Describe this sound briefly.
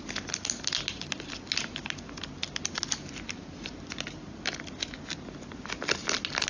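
Foil seasoning sachets for instant yakisoba being torn open, crinkled and squeezed out, a run of sharp crackling rustles in several bursts.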